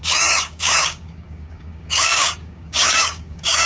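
Bosch GSR 18V-EC FlexiClick brushless cordless drill driver run in five short trigger pulls. Each time its motor whine rises as it spins up and falls as it slows down.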